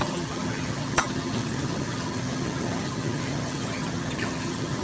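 Steady restaurant background hum and hiss, with a single light tap about a second in.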